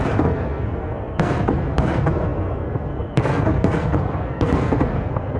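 Aerial firework shells bursting in a display: a string of sharp bangs every second or so, some in quick pairs, over a continuous rumble and echo of the show.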